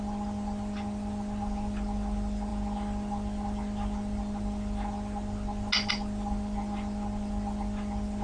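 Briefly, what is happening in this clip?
Computer mouse button clicks, mostly quick double clicks.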